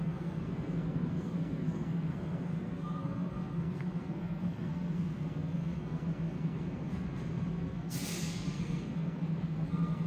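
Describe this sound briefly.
Alstom NS-93 rubber-tyred metro car heard from inside while running: a steady low drone.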